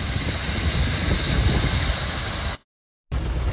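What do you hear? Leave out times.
Car driving in heavy rain on flooded roads.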